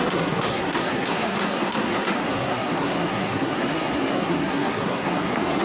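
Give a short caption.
Concrete construction site.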